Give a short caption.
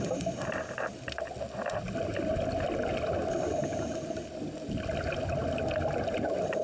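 A scuba diver breathing through a regulator, heard underwater: repeated bubbling, crackling bursts of exhaled air venting from the regulator, over a steady muffled hum.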